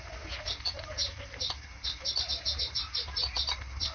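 Marinated chicken pieces frying in hot coconut oil in a pan, with sharp crackles and pops from the oil. A series of short high chirps runs alongside, quickest in the middle.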